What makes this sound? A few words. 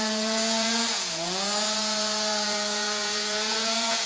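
chainsaw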